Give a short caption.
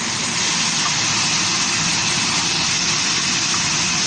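Breaded chicken pieces deep-frying in a pan of hot oil: a steady sizzle with scattered small crackles.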